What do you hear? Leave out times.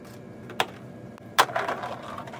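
Irregular light clicks and taps of eggs being handled and set into a plastic egg container.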